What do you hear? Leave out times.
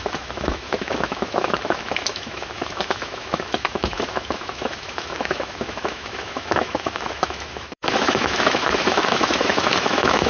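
Steady rain falling, a dense patter of small drops.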